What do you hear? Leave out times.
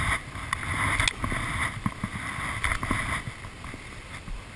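Skis sliding over freshly groomed corduroy snow, picked up by a GoPro.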